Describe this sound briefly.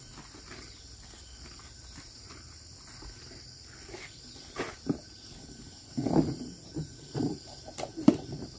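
Insects chirring in a steady, high-pitched pulsing drone.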